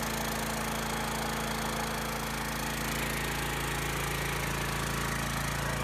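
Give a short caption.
Portable generator's engine pull-started.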